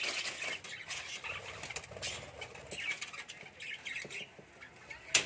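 Small pet parrots fluttering their wings and chirping inside a wire cage, with one sharp click shortly before the end.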